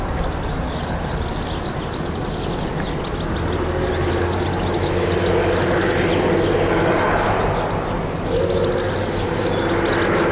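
Distant trains running at a junction: a steady low hum with a rumble that swells about halfway through, dips, and builds again near the end. Small birds chirp throughout.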